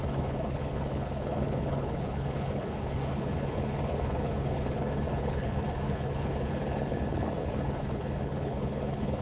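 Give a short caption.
Helicopter in flight heard from inside the cabin: a loud, steady drone of rotor and engine that does not change in level.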